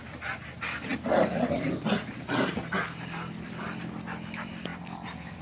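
Dogs chasing each other in play on grass, with short, irregular breathy and scuffling sounds in the first half, then a faint low steady hum over the last few seconds.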